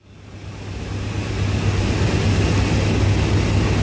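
Steady outdoor background noise with a low hum under an even hiss, fading in over the first second and a half.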